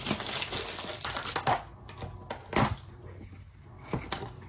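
Paper and cardboard rustling as a box of black tea bags is handled and opened, followed by a few sharp taps, the loudest about three seconds in.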